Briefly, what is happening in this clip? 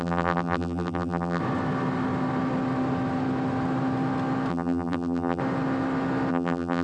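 Honda Civic Si's 2.0-litre i-VTEC four-cylinder engine under full-throttle acceleration, heard from inside the cabin. The engine note climbs steadily, with two upshifts.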